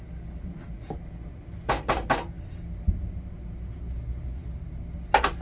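Handling of a small canvas shooting rest bag filled with kitty litter: a quick run of three short rustling crunches about one and a half seconds in, and two more near the end as it is set down on a bathroom scale, over a low steady room hum.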